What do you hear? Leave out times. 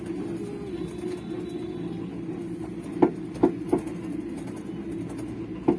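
Steady low hum of a ropeway cable car cabin running down its cable, with a few sharp clicks and knocks scattered through it.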